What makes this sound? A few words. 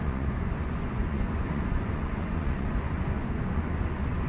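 car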